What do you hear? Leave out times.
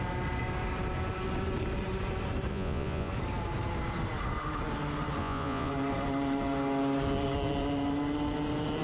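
Two-stroke racing kart engine at full race pace, its pitch climbing steadily down the straights and dropping sharply under braking into corners.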